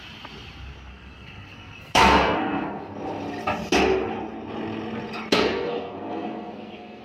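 Tipper truck's hinged steel tailgate clanging three times as the truck pulls forward with its bed raised, each clang ringing briefly, the first the loudest, over the low steady running of the truck's engine.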